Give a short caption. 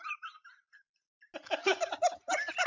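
Voices talking over an online audio chat room.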